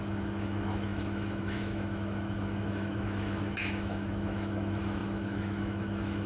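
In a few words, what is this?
mixing bowl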